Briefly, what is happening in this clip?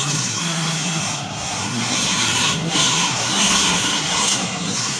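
Demolition derby cars' engines running and revving together, with occasional bangs as the cars hit one another.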